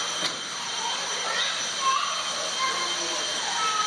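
Busy indoor exhibit ambience: a steady rushing noise with distant voices, and a few short high squeaks from about two seconds in.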